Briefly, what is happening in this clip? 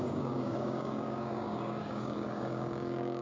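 Several supermodified racing lawn mower engines running hard around a dirt oval.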